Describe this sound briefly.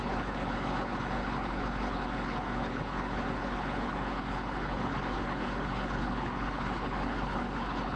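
A steady, unchanging engine drone, like a motor running at constant speed.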